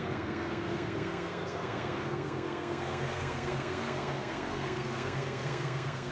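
Several Midwest Modified dirt-track race cars running at speed around a dirt oval, their engines blending into one loud, steady sound that wavers in pitch as the cars pass.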